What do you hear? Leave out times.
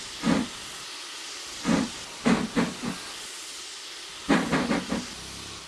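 Austerity saddle-tank steam locomotive hissing steadily.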